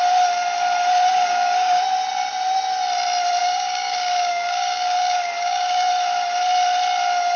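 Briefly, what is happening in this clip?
KitchenAid stand mixer motor driving its food grinder attachment. After a few faint clicks.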